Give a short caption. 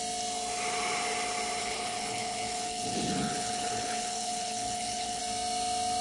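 Steady electrical hum with a whine held on one pitch from a homemade three-phase IGBT inverter and its AC motor test rig, running as the DC bus is raised toward 160 volts.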